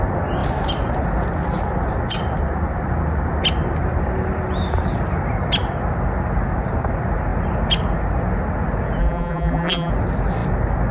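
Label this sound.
bird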